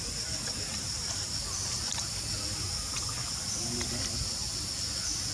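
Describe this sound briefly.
Steady high-pitched insect chorus.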